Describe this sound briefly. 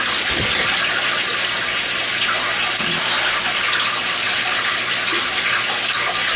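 Water pouring steadily from a hose into an aquarium, splashing and churning at the surface as the tank is refilled during a water change.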